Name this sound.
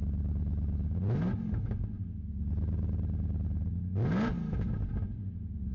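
car engine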